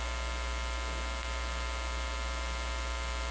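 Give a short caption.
Steady electrical mains hum with a buzzing edge of many overtones, unchanging throughout.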